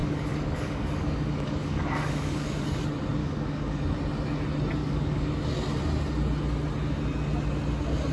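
Steady drone of slow street traffic with the Nancy TVR, a rubber-tyred guided tram, moving in road mode among queued cars; a constant low hum sits under it.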